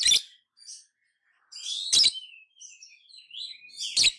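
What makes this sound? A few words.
lovebird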